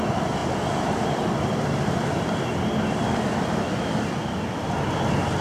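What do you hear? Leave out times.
Wightlink hybrid car ferry passing close by, its engines making a low, steady drone over wind and water noise. There is a single sharp click late on.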